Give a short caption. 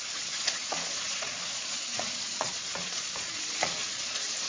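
Onion and capsicum pieces sizzling in hot oil in a black kadai as a spatula stirs them: a steady frying hiss with irregular clicks and scrapes of the spatula against the pan.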